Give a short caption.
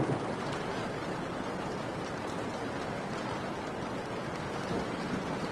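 Steady rain falling.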